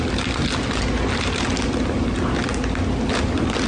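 Soft, continuous crinkling and rustling from a crinkle-lined plush dog toy box as a golden retriever puppy roots inside it with his nose.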